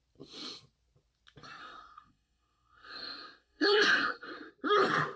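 A man sneezing into his hand: a few soft catching breaths, then two loud sneezes about a second apart.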